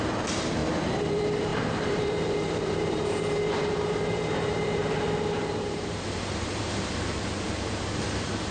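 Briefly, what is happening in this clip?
Steady foundry machinery din as overhead cranes carry and tilt ladles of molten iron for pouring.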